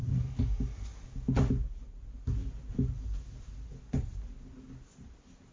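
Avid Carp Quick Up Session Organiser, a fabric-sided storage unit with a metal frame, being folded down by hand: rustling fabric and rumbling handling noise, with several sharp clicks and knocks from the frame, the sharpest about a second in.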